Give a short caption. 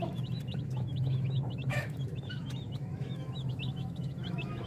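A crowd of young chicks peeping nonstop, many short high cheeps overlapping, over a steady low hum.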